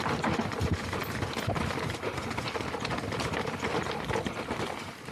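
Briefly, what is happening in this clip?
Mountain bike descending a rocky trail: tyres crunching over loose stones and dry leaves, the bike rattling, with frequent sharp knocks from rock hits.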